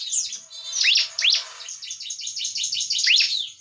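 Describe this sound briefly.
Bar-winged prinia (ciblek) calling.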